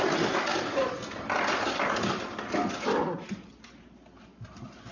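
Schnauzer whining and yipping while begging on its hind legs, in three bursts over the first three seconds, then quieting.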